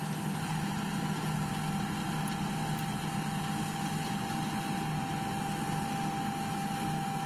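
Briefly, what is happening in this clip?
John Deere T660 Hillmaster combine harvester running under load while harvesting barley: a steady, even engine drone with a thin steady whine above it.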